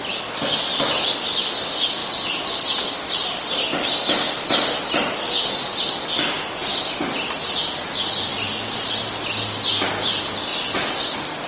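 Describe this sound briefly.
Small birds chirping over outdoor ambience.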